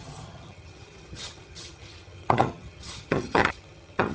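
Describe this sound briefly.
Unpacking a crosscut sled: cardboard and bubble wrap rustling as the panels and rails are lifted out of the box, with a few clicks.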